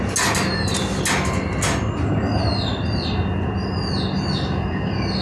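A small bird chirping over and over, a run of short, quick chirps that each fall in pitch. A few sharp clicks come in the first two seconds, over a low steady hum.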